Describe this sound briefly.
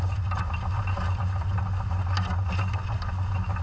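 Underwater recording of a towed scallop survey dredge: a steady low drone from the towing vessel's engine and propeller carried through the water, with scattered sharp clicks and knocks from the dredge gear.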